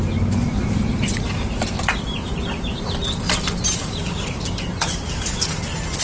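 Gravel crunching and clicking in short, irregular bursts as a Saint Bernard puppy paws and mouths at a toy among the rocks.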